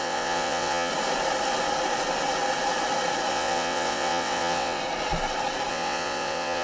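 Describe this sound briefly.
Handheld gas torch burning with a steady hiss, its flame heating a pan of brass chips to temper a steel clock click spring.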